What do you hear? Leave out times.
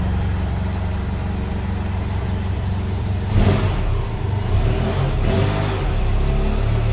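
BMW F800GS Adventure's 798 cc parallel-twin engine idling steadily through its exhaust.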